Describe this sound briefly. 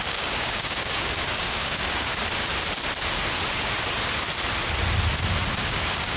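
Steady rain falling on water and foliage, an even hiss with scattered sharp drop ticks.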